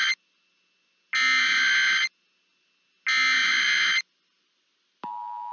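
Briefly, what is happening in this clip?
Emergency Alert System tones.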